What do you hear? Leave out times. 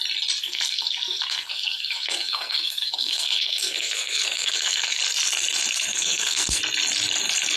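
Pork chops frying in hot oil in a pan.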